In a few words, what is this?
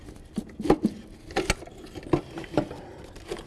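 tools and parts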